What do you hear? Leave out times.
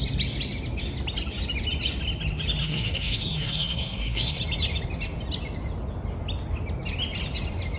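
A flock of black-bellied whistling ducks calling: many high whistled calls overlapping almost without pause, over a low steady rumble.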